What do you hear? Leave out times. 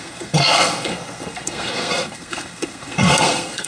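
Small clicks, taps and rubbing as an antenna coax connector is handled and screwed onto the antenna socket at the back of an Anytone D578UV mobile radio.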